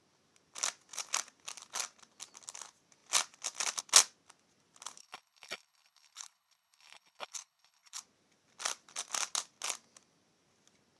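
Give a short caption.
C4Y 3x3x5 cuboid twisty puzzle being turned quickly by hand.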